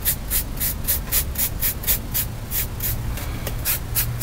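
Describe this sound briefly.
A paintbrush dry-brushing across carved bricks.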